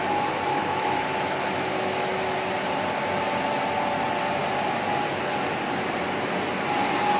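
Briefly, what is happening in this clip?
PVC coil mat production line running: a steady rushing machine noise with faint steady whines from its motors and blowers.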